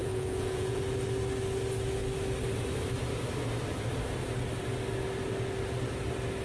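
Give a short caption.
Vina Roaster commercial drum coffee roaster running: a steady machine hum from its fans and motors, with a constant mid-pitched tone over a low rumble.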